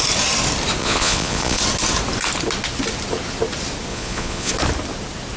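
Scattered light clicks and knocks over soft rustling, the clearest about one and a half seconds in and about four and a half seconds in: movement and handling noise of the camera.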